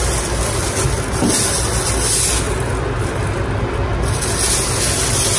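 Oil sizzling steadily as Vietnamese spring rolls (chả giò) fry in a pan, with a couple of brief knocks about one and a half and two and a half seconds in.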